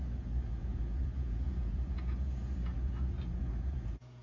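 A loud, uneven low rumble with a few faint clicks as a flange bolt and nut are fitted by hand to a bracket under a garden tractor. The rumble cuts off suddenly about four seconds in, leaving a quiet steady hum.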